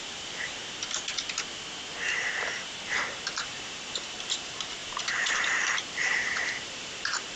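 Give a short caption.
Computer keyboard typing: faint, irregular keystrokes in short runs with pauses between them.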